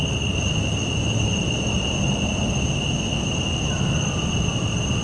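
Steady, high-pitched chorus of crickets calling at night, over a low rumble.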